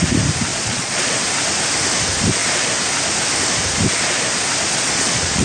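Waterfall rushing as a steady hiss of falling water. Wind buffets the microphone in a few short low thumps, several near the start and a few more spread through.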